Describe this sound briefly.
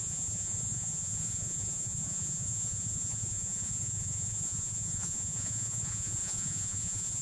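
Steady high-pitched insect drone, one unbroken tone, over a low background rumble.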